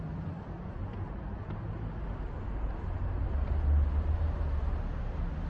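Steady urban traffic noise from the road below an elevated walkway, with a low rumble that swells about halfway through.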